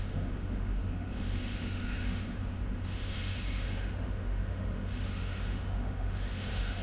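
Steady low machinery hum with a hiss that swells and fades every second or two.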